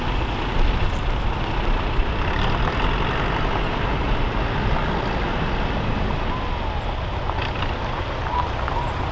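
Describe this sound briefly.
Off-road vehicles driving slowly over a dusty dirt field: engines running with tyre and gravel noise, steady and loud.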